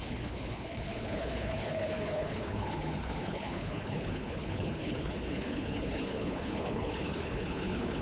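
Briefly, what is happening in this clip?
Metro train pulling into a platform: a steady rumble of wheels and running gear.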